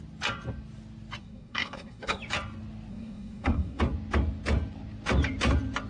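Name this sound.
socket wrench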